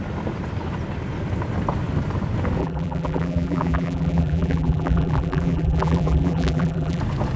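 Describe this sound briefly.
Car tyres rolling over a dirt road, heard from inside the cabin.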